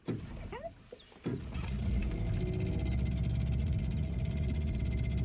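Suzuki 9.9 outboard motor being pull-started: the first pull near the start doesn't catch, the second about a second in does, and the motor then runs steadily. A dog whines over the pulls.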